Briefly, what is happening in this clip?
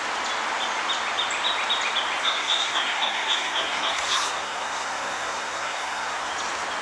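Steady outdoor background hiss.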